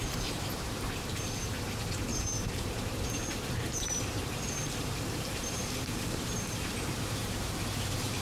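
Chinchilla licking and working its mouth, with a few soft wet clicks, over a low steady hum. Short high chirps sound about once a second.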